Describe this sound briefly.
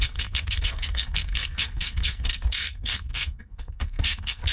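Hand screwdriver working the screws of a Holley four-barrel carburettor.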